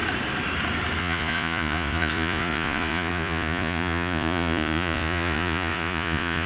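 Pilatus PC-24's twin Williams FJ44 turbofan engines heard from afar as the jet comes in on final approach: a steady low rumble.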